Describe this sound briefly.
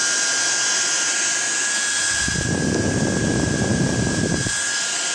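Several 12 V Papst server fans running overvolted on a 19 V notebook power supply. After a few clicks as the power connects, they spin up with a rising whine to a loud, high steady whine over a rush of air.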